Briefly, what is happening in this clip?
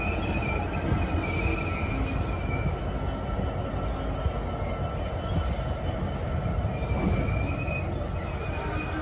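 A GBRf Class 66 diesel-hauled freight train of bogie hopper wagons rolling past. The locomotive's engine rumble fades as it pulls away, the wagons' wheels squeal with a wavering high note, and there are a couple of sharp clunks.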